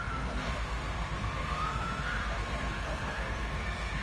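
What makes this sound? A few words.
siren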